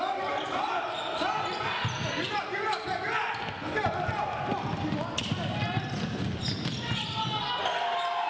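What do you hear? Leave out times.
Basketball game sounds on a hardwood gym floor: a ball bouncing over and over amid players' and spectators' shouting voices, all echoing in a large hall.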